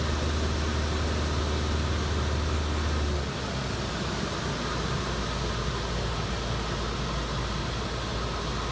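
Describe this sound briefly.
Jodel D140 single-engine plane on landing approach, heard from inside the cockpit: steady piston engine and propeller drone with airflow hiss.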